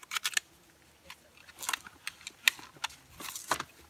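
Handling noise from knives and a nylon backpack: a few sharp clicks and short rustles as the knives are handled and put back into the pack's pocket.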